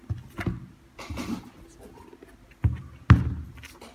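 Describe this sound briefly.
A pair of leather sneakers being handled: rustling and several soft knocks as a shoe is turned over and the pair is set down on a cloth-covered table.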